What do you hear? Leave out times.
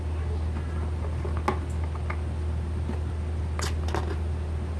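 Scattered sharp clicks and taps of a precision screwdriver and small plastic suspension parts being handled and screwed together, about seven in all, over a steady low hum.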